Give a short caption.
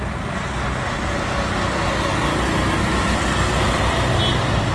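Light road traffic: cars, motorcycles and auto-rickshaws passing one after another.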